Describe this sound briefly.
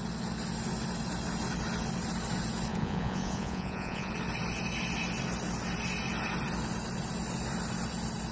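Airbrush setup: a compressor motor runs with a steady hum while the airbrush sprays lacquer paint with a hiss.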